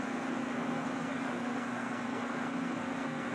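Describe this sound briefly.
Steady mechanical hum of a powered-up Mazak Quick Turn 20 CNC lathe standing idle, a low even tone under a whirring haze.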